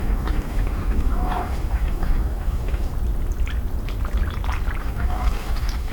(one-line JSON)
{"title": "Muntjac Calls From The Hills, Malvern, Worcestershire, UK - Muntjac", "date": "2021-06-02 22:31:00", "description": "A Muntjac calls from the slopes of The Malvern Hills late at night. Recorded as an overnight event from my garden. The deer was about 500 metres away above the house. Rarely seen in the area but one visited us 2 years ago and was caught on our trail cam.\nMixPre 6 II. 2 x Sennheiser MKH 8020s and 2 x Beyer Lavaliers. This was an experiment with 4 tracks but only the Sennheiser tracks were used here.", "latitude": "52.08", "longitude": "-2.34", "altitude": "198", "timezone": "Europe/London"}